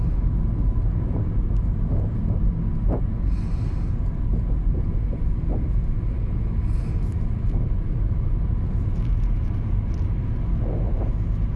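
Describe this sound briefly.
Steady low rumble of a Nissan car's road and engine noise, heard from inside the cabin while driving at speed.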